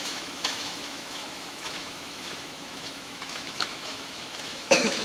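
Footsteps scuffing on the gritty, wet concrete floor of a long road tunnel, as faint irregular clicks about a second apart over a steady hiss. About four and a half seconds in comes one sudden loud knock that rings on in the tunnel.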